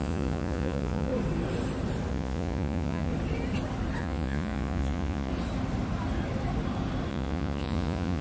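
Steady city traffic noise with a low rumble: buses and cars running in a busy square below.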